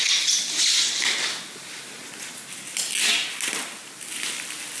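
Cardboard-and-paper-wrapped box being handled: short bursts of rustling paper and cardboard in the first second or so, then a sharp knock about three seconds in as the box is set down on the floor, followed by a few light taps.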